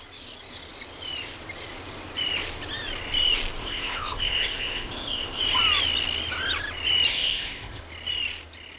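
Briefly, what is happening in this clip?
Several birds singing and calling: quick, high chirps and whistled notes that slide up and down, over steady outdoor background noise.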